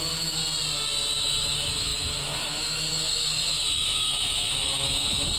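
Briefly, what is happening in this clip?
Syma X5C toy quadcopter in flight: its four small motors and propellers make a steady whine whose pitch wavers as it holds and shifts position.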